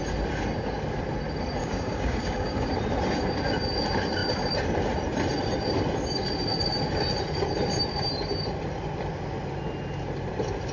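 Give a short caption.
Heavy tracked excavators running and travelling, their steel tracks squealing and clanking, with a thin high squeal that comes and goes.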